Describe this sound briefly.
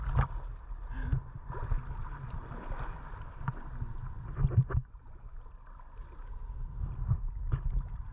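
Shallow seawater sloshing and lapping around a camera held at the water's surface, with scattered splashes and knocks of water against the camera.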